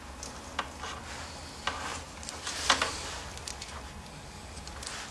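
Vinyl electrical tape being handled and peeled off its roll: a faint rasp with a few short crackles and ticks about a second apart, the loudest about three seconds in.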